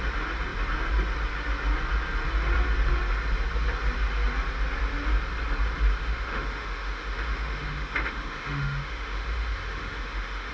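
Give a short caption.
Off-road vehicle engine running steadily at low revs under load while dragging a disabled Jeep along a dirt track on a tow strap, over a heavy low rumble.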